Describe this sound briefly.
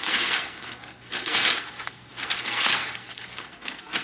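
Newspaper rustling and crinkling in a series of short bursts as a golden retriever grabs and pulls at its pages with its mouth.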